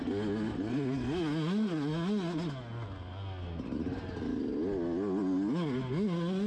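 Yamaha YZ125 two-stroke single-cylinder engine being ridden hard, its pitch rising and falling over and over as the throttle is opened and closed. The sound drops away sharply near the end.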